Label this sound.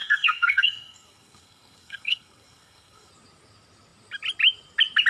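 bulbul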